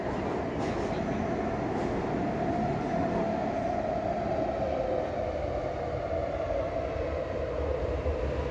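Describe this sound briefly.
Taipei Metro C301 electric train pulling away from the platform: its motors whine in several tones that climb in pitch as it gains speed, over the rumble of wheels on rail, getting louder.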